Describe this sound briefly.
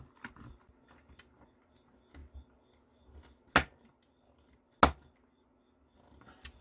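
Sharp clicks and knocks of plastic and circuit-board parts being handled and fitted together on a Ninebot Segway Mini battery pack. The clicks are scattered.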